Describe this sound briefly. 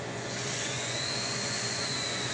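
Handheld electric die grinder running while cutting ice, a steady high-speed motor noise.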